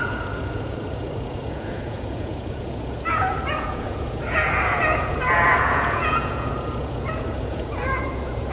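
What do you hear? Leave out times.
A pack of beagles baying on a rabbit's trail, coming in bursts of overlapping calls with short lulls between.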